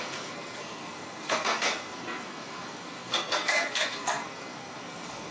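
A metal spoon clinking against a dish in two short clusters of sharp clinks, about one and a half seconds in and again around the middle, some with a brief ring, as strawberries are spooned out.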